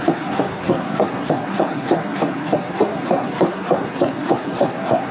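Chef's knife slicing a green onion into thin rings on a plastic cutting board, the blade knocking on the board in a steady rhythm of about three cuts a second.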